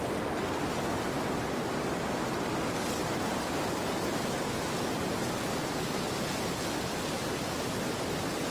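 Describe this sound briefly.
Steady wind ambience.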